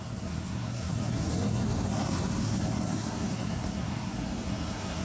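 A motor vehicle engine running steadily, getting louder about one and a half seconds in and then easing off slightly.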